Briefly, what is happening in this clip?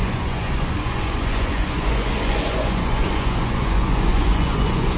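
Street traffic noise with a steady low rumble, as a motor scooter and other vehicles pass.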